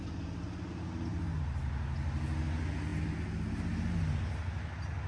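A motor vehicle's engine passing by, growing louder and then fading, its pitch dropping about one and a half seconds in and again near the end.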